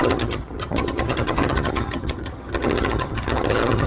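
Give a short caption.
A car-trailer winch hauling a car up the ramp onto the trailer, making a fast, continuous mechanical ratcheting clatter.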